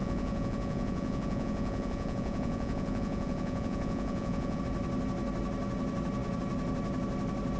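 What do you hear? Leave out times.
Steady helicopter cabin drone: an even hum carrying several steady tones.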